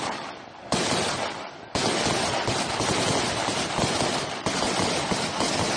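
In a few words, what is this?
gunfire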